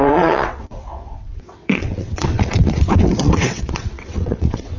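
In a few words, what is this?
fart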